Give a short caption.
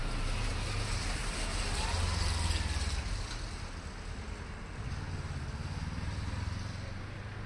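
Street traffic: a steady low rumble of road vehicles.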